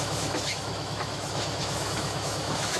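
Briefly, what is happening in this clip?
Volvo Penta MD2B two-cylinder saltwater-cooled marine diesel running steadily with a clattering beat. A higher whine that wavers.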